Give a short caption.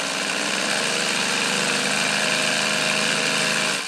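3D-printed three-cylinder radial compressed-air engine running with a propeller.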